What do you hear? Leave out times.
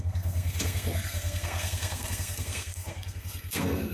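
Side-by-side UTV engine idling with a steady, fast low pulse.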